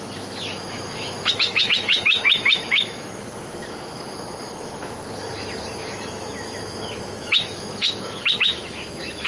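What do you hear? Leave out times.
Olive-winged bulbul (merbah belukar) singing.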